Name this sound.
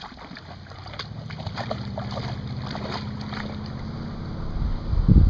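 dog splashing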